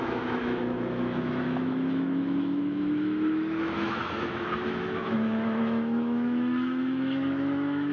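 Sports car engine accelerating hard away up the track, its pitch climbing steadily, with one upshift about five and a half seconds in before it climbs again.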